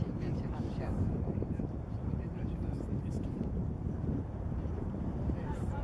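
Outdoor city ambience: a steady low rumble with wind on the microphone and faint, indistinct voices.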